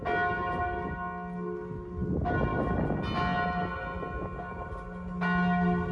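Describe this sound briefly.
Church bells ringing the death knell (glas): bell 1 swinging in full peal with single strokes tolled on bell 3, telling of a death and a coming funeral.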